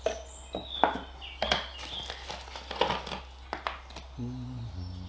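Hands handling a small metal tester tin of wood stain and plastic bottles on a work table: a run of clicks, knocks and clinks as the tin is poured from and set down and a bottle of white spirit is picked up and opened. A short low tone in two parts comes near the end.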